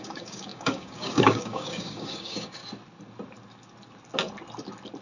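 Metal ladle in a large pot of beef rawon broth, liquid splashing and dripping faintly as it lifts meat and stirs. A few soft splashes come about a second in, and one more about four seconds in.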